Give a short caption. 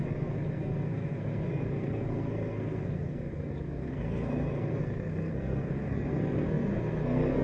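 Quad bike engine running while riding at low speed.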